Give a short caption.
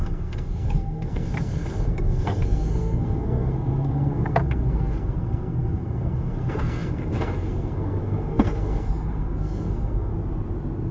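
Cabin noise inside a 2016 Renault Espace driving at town speed: a steady low engine and road rumble.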